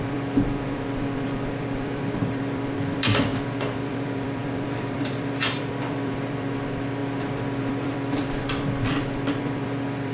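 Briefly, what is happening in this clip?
Scattered metal clinks and knocks of bolts and hand tools being handled against a steel mower frame, over a steady hum.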